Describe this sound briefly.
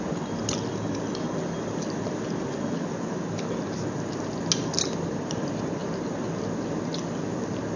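A person chewing and eating rice with chicken by hand, with soft wet mouth sounds over a steady background hiss.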